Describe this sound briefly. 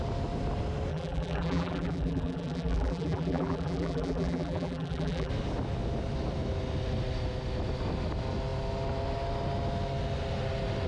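Motorcycle engine running at a steady cruise, its pitch drifting gently up and down with speed, under loud wind buffeting on the microphone.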